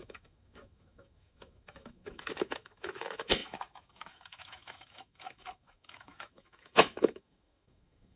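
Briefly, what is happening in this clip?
Hands handling a plastic toy compact over trays of slime: scattered sharp plastic clicks and snaps.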